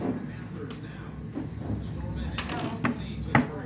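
A few sharp wooden knocks, the loudest about three and a half seconds in, as a furniture panel is pressed onto its wooden dowels and pops into place, with faint voices behind.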